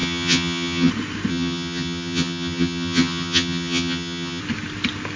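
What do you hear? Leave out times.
Light plastic clicks and ticks from fingers working the opened housing and circuit board of a CB radio hand microphone, scattered and irregular.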